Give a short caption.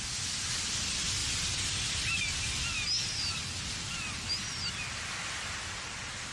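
Outdoor nature ambience.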